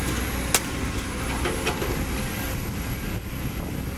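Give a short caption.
Heavy diesel construction machinery running steadily.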